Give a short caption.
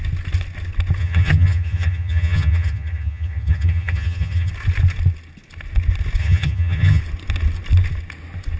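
Downhill mountain bike ride heard from a helmet-mounted camera: a gusting low rumble of wind on the microphone, with knocks and rattles as the bike jolts over pavement and stone steps.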